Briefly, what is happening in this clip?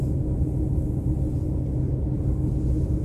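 Steady low rumble and hum inside a parked van, with no distinct events.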